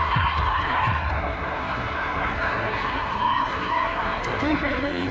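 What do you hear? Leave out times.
Youth ice hockey game ambience: indistinct voices of spectators and players across the rink, with occasional sharp knocks of sticks and puck on the ice and boards.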